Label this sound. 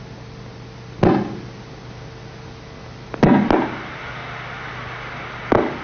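telephone line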